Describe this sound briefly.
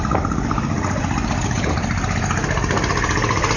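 Honda CB Twister motorcycle's 110 cc single-cylinder engine running at road speed in city traffic, with wind noise on the microphone.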